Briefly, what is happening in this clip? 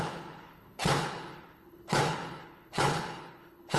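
Specna Arms SA-B03 electric airsoft rifle, silencer fitted, fired as single shots.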